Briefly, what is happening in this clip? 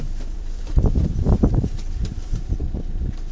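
A stuck motorhome's engine running.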